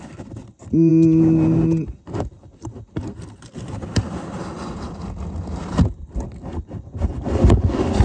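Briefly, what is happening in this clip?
Homemade model elevator car riding its shaft with a phone inside, scraping and rattling in uneven stretches as it runs rough.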